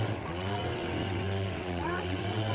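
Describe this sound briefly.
A steady low drone like a running motor, with a person's voice rising and falling over it.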